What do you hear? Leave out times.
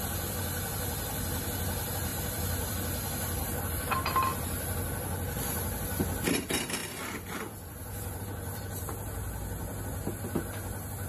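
Steady hiss and hum of workshop machinery.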